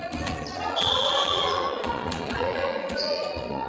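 Indoor volleyball being played on a hardwood gym court: sharp hits of the ball and short high shoe squeaks on the floor, one about a second in and another near the end, all echoing in the large hall.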